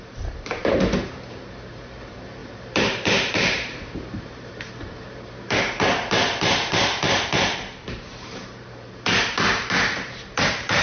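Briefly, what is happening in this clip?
Hammer tapping a vinyl plank into place to lock its joint, in runs of quick light blows, up to about eight in a row, with short pauses between runs.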